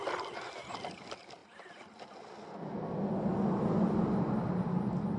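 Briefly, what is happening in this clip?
Onboard sound of an RC buggy driving over grass: its motor whines, and in two long stretches the car's run through the grass and over rough ground brings a dense rustling and rattling.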